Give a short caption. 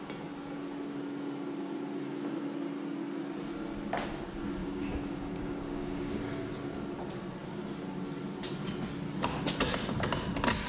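Footsteps and knocks climbing a stairway, over a steady low hum and rumble.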